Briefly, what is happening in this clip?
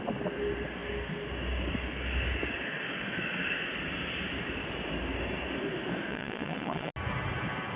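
Four-engined Avro RJ85 jet airliner taking off.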